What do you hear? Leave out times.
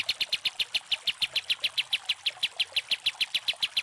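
Kapas tembak bulbul singing a rapid, even trill.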